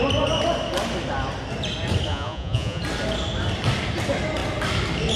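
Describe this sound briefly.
Pickleball paddles hitting plastic balls and balls bouncing on a hardwood gym floor, many sharp pops scattered irregularly from several courts at once, echoing in a large hall over the chatter of voices.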